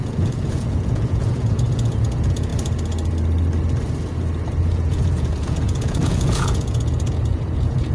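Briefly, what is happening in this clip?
Motorcycle on the move in city traffic: a steady low engine and road rumble.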